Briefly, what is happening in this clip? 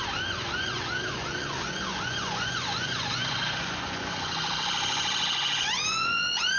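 Emergency vehicle sirens.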